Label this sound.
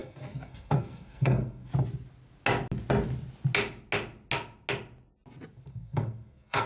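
hammer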